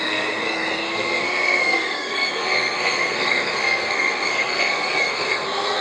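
A machine motor running with a steady whine that wavers slightly in pitch, over a rushing noise, easing off near the end.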